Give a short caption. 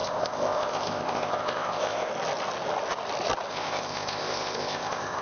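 Skateboard wheels rolling over rough concrete, a steady grinding rumble, broken by a few sharp clacks of the board.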